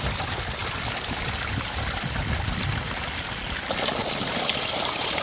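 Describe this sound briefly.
A thin stream of spring water falling and splashing steadily into a shallow sandy pool.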